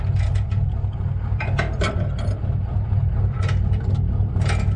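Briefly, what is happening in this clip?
Skid steer's diesel engine running steadily, with scattered metal clanks and scrapes as the machine is unloaded.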